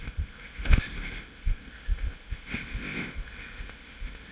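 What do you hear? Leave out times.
Skis sliding over packed snow with a steady hiss, under gusty wind rumble on a body-worn action camera's microphone.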